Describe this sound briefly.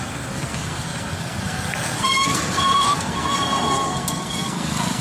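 A motor vehicle engine running steadily with a low rumble.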